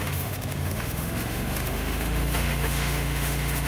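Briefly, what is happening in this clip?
Airless arc gouging rod (Electra AAA, run DCEN) crackling and hissing steadily as it gouges out weld in steel.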